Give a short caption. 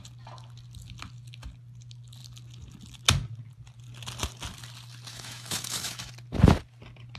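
A plastic DVD case being handled and opened close to the microphone.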